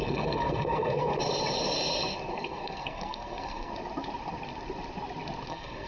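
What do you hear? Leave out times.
Underwater scuba breathing through a regulator.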